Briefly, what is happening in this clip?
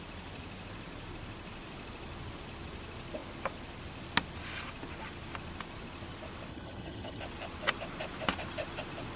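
Crickets chirping in a steady, high-pitched chorus, with a few faint sharp clicks.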